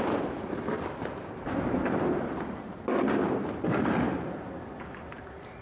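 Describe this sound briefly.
Firecrackers going off outdoors: several separate sharp bangs, each trailing off in an echo.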